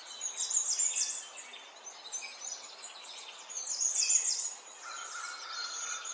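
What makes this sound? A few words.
monkey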